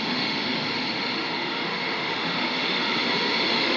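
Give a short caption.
Door-closing warning on a MÁV passenger coach: about five short high beeps.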